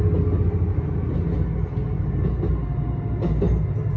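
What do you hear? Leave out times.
ET122 diesel railcar running into a station, heard from the driver's cab: a steady low engine and running rumble.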